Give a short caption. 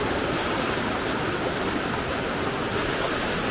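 Fast mountain stream running over boulders and rapids: a steady, even rush of water.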